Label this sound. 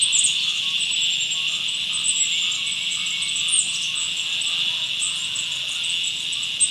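insects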